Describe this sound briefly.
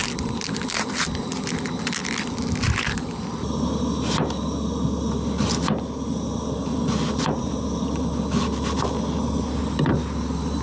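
Hands-on food preparation.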